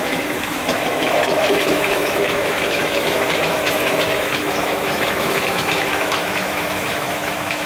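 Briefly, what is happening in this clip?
Hattons SE&CR P class OO gauge model tank locomotive running on track with its coaches: a steady faint motor hum under a stream of small clicks from the wheels over the rail joints.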